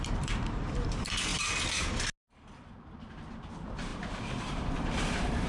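Metal supermarket shopping trolley clattering as it is freed from the trolley row and pulled out, with a bright metal rattle about one and a half seconds in. After a short break, the steady rolling rattle of the trolley being pushed grows louder.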